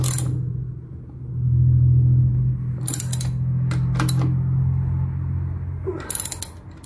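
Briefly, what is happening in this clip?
Hand ratchet clicking in short bursts as it tightens a bolt at a motorcycle's front axle and fork leg, over a low steady hum.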